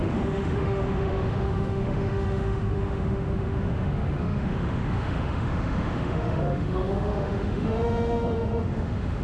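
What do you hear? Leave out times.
A man singing as he rides a motorcycle.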